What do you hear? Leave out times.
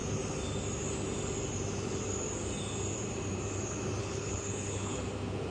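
Chen Hsong injection moulding machine running with the mould closed.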